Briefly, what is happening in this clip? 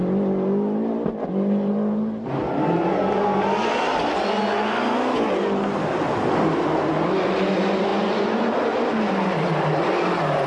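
Lancia Delta HF Integrale rally car's turbocharged 2.0-litre four-cylinder engine revving hard through the gears, its pitch climbing and dropping again and again with the gearchanges.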